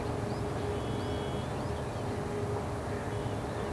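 Outdoor ambience in dry scrub forest: a steady low rumble with a faint, wavering hum, and a few faint high chirps from small birds.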